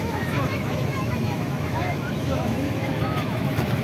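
Children's voices and chatter over a steady low rumble.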